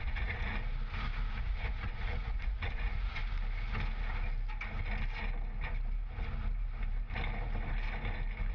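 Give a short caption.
A 1986 Toyota with a 22R engine driving fast on a dirt road.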